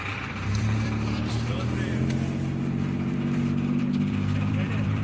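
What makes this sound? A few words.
engine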